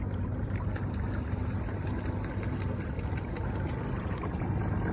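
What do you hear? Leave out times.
Watersnake electric trolling motor pushing a kayak: a steady low hum under water rushing and splashing along the hull.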